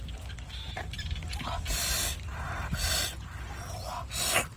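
Several short rustling, scraping noises as glass noodles and fish are stirred and lifted in a wok, then a brief hummed "mm" near the end.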